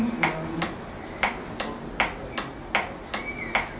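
Sharp clicks or taps repeating irregularly about twice a second, with a faint short whistle-like squeak near the start and again near the end.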